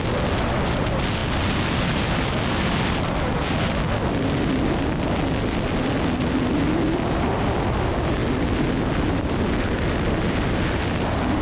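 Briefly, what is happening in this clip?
Loud, steady rush of airflow over a wingsuit flyer's head-mounted camera microphone during high-speed flight, with a faint tone wavering up and down now and then beneath the rush.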